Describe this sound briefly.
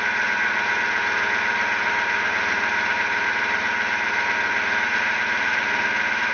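A small milling machine driving a homemade carbide-insert face mill through a 1 mm deep cut in cold rolled steel plate: a steady cutting noise with a high whine.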